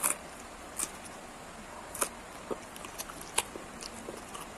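A person eating something and chewing it: faint, scattered crisp clicks and mouth smacks, about one a second.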